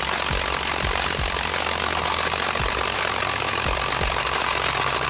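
DeWalt cordless impact wrench hammering steadily on a rusted trailer wheel lug nut, the motor whine running over the rapid impacts.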